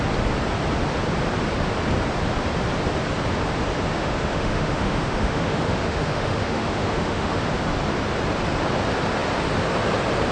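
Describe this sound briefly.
Steady rushing of a flowing mountain river.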